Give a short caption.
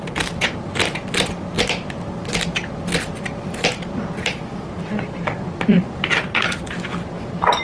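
Knife slicing celery on a cutting board.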